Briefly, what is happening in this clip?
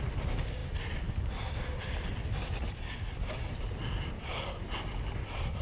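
Wind buffeting an action camera's microphone during a fast mountain-bike descent: a steady low rumble, with scattered short bursts of bike and trail noise over it.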